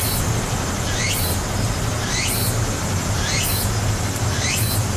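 A bird's high chirp repeated evenly about once a second, each call sweeping down in pitch, over a low steady hum.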